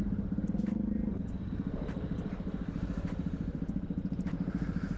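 Motorcycle engine running steadily, heard from on the bike.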